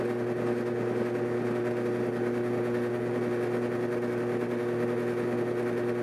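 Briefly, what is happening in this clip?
Drill press running steadily, spinning a four-pin shotshell roll crimper down into the mouth of a 12-gauge plastic slug hull, forming a tight, no-rattle roll crimp.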